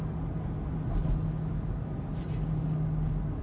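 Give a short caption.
Car cabin interior while driving at expressway speed.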